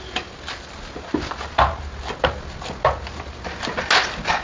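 Hands kneading green pea poori dough in a stainless steel bowl: irregular soft squelches and knocks, about one or two a second, the loudest about two seconds in and again about four seconds in.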